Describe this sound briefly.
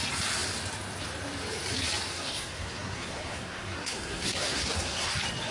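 Leaves and stems of an African basil plant being handled by hand: irregular rustling and crackling.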